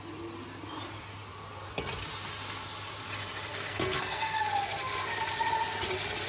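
Tomato wedges dropped into hot oil and fried onions in an aluminium pot start sizzling about one and a half seconds in, followed by a steady frying hiss with a sharp knock against the pot a couple of seconds later. This is the tomato stage of frying a biryani masala.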